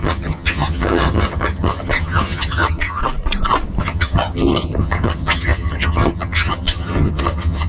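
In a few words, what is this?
chewing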